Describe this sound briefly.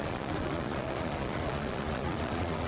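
Large waterfall rushing: a steady, even noise with no breaks.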